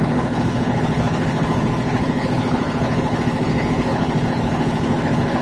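Motorboat engine running steadily at an even pace, with a fast, regular throb.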